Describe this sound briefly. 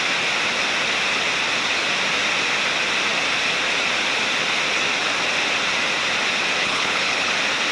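Rain falling steadily: an even, unbroken hiss.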